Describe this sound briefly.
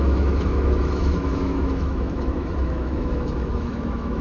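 Transbus Trident double-decker bus's diesel engine and automatic gearbox, heard from inside on the upper deck, as the bus pulls away and accelerates.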